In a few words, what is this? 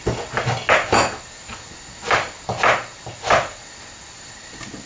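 food splashing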